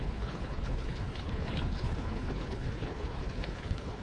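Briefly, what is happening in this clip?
Wind buffeting a helmet-mounted action-camera microphone along with tyre rumble from a bicycle riding a path, peppered with small clicks and rattles.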